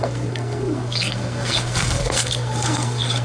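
Birds calling faintly: scattered short, high chirps and a few lower sliding calls, over a steady low hum.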